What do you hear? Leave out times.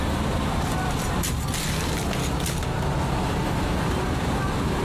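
Steady low rumble of street traffic.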